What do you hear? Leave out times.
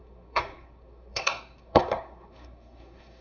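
Glass bowls and kitchenware clinking and knocking as they are handled and set down on a counter and stovetop.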